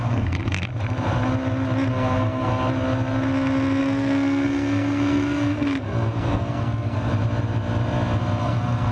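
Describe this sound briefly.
Honda 1.6-litre race car engine heard from inside the stripped cabin under racing load, its pitch climbing steadily and dropping sharply at each gear change, several times over, over a steady low road drone.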